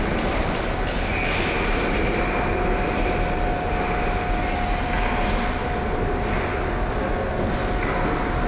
Power Station of Art, Shanghai - in the Museum
Standing on the third floor hall museum, The museum exhibition is arranged, Binaural recording, Zoom H6+ Soundman OKM II
Shanghai, China, 28 November, ~14:00